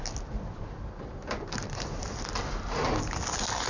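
Sealing tape being pulled off its roll and pressed around the joint of a metal duct pipe: faint crinkling and tearing with small clicks, a little louder about three seconds in.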